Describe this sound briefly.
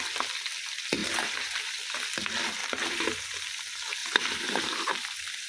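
Pork cubes frying and sizzling in a metal wok with a steady hiss, stirred with a metal ladle that scrapes and clacks against the pan at irregular moments.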